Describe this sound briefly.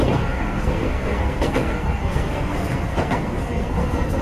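Shin-Keisei 8800 series electric train running, heard from inside the front car: a steady rumble of wheels on rails.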